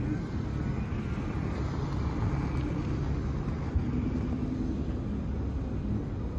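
Police Dodge Charger patrol car driving past and pulling away across an asphalt lot, its engine running with tyre noise that swells as it passes. A single short thump about three and a half seconds in.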